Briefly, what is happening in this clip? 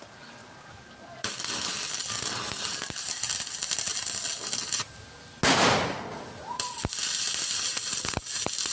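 Electric arc welding on a 9 mm steel-bar fish-trap frame.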